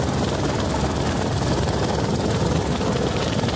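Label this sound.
helicopter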